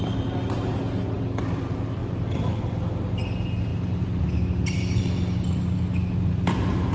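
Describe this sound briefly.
Badminton rackets striking a shuttlecock in a doubles rally.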